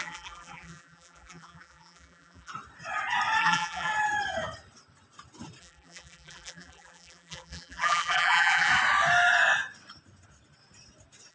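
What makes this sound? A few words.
rooster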